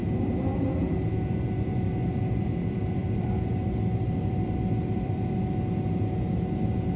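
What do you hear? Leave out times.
GE90-115B turbofans of a Boeing 777-300ER in flight, heard inside the cabin at a window seat: a loud, steady low rumble with a few steady hum and whine tones over it.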